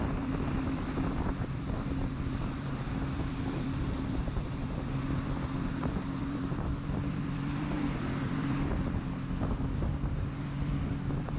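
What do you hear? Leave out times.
Sea-Doo jet ski engine running steadily at towing speed.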